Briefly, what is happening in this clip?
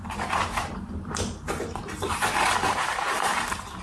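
Someone chewing and eating French fries.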